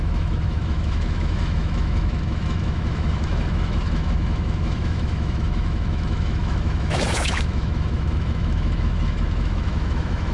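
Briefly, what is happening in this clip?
Small fishing boat's engine running steadily.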